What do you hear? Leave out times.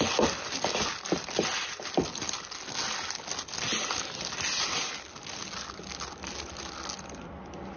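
Hands in a thin plastic glove mixing seasoned greens in a bowl.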